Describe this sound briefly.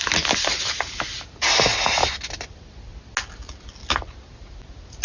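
Paper rustling and crinkling with sharp little crackles as crinkly kraft paper is handled and folded, in two long stretches with a quieter spell of a few light taps in between.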